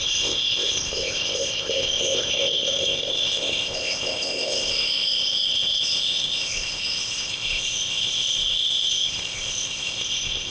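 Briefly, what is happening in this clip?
Crickets chirping steadily in regular high-pitched bursts, over a fainter continuous insect trill.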